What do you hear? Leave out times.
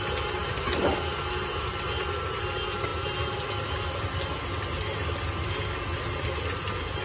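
KitchenAid tilt-head stand mixer's motor running steadily at a low speed, its flat paddle beating eggs into a sticky tapioca-and-cheese dough.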